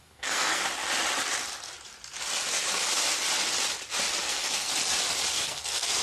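Clear plastic packaging crinkling as it is handled, a continuous rustle starting about half a second in.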